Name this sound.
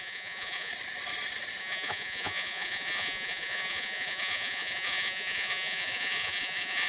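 insects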